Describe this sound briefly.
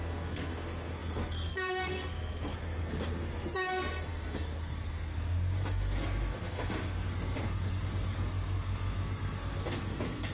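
Indonesian diesel multiple unit (KRDI) passing, its diesel engines giving a steady low rumble and its wheels clicking over rail joints.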